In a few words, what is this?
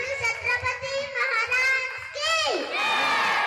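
children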